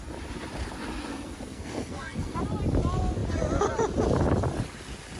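Wind rushing over the microphone and skis sliding on packed snow on a downhill ski run, with voices calling out briefly in the middle.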